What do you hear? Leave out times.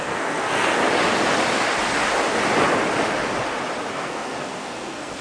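North Sea surf breaking on a sandy beach.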